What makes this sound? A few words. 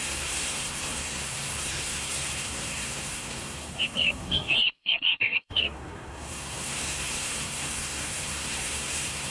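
bird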